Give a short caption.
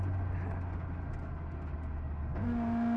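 Rally car's engine heard from inside the cockpit, driven hard on a gravel stage over steady tyre and gravel noise.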